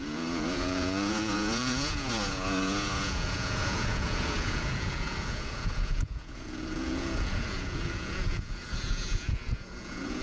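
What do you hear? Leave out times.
Motocross bike engine revving hard and dropping away again and again as the rider works the throttle through the gears, with knocks from the bike hitting bumps in the track.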